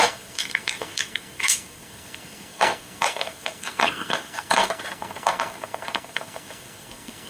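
Stiff plastic blister pack on a cardboard toy-car card giving sharp, irregular clicks and crackles as it is gripped, flexed and cut at with a utility knife.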